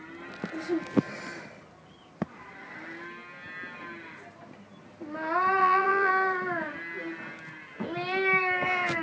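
Cattle mooing from a trackside field: a series of long, drawn-out calls, the two loudest in the second half.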